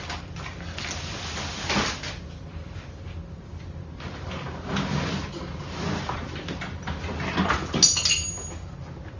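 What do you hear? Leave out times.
Rummaging through a backpack and handling cleaning supplies.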